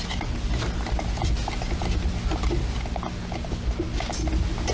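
Paint being stirred in a can: irregular light knocks and taps of the stir stick against the can, over a low steady electrical hum.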